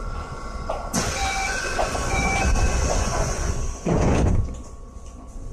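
Doors of a renewed Keio 1000 series commuter train closing, heard from inside the car. A sudden hiss comes about a second in, then a two-note door chime sounds twice, and the doors bang shut about four seconds in.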